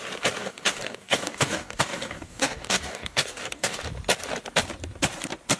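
Corn flakes being crushed inside their plastic packet by pounding with a wooden stick: irregular sharp crackling crunches, several a second.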